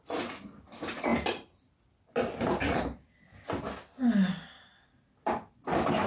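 Rummaging through a cardboard box of Christmas decorations: repeated bursts of rustling and scraping of cardboard and packaging as things are handled.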